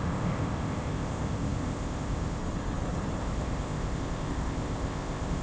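Steady road and engine noise of a semi truck at highway speed, heard from inside the cab.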